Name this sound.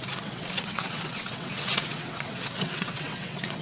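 monkey movement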